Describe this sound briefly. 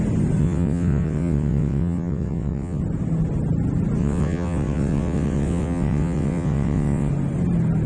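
Motorcycle engine running while riding, its pitch rising and falling repeatedly with the throttle, with wind noise on the microphone.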